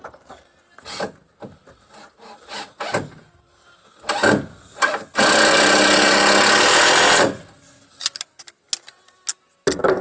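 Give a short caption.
Hand tools worked on a PVC pipe fitting: scattered clicks, knocks and short scrapes.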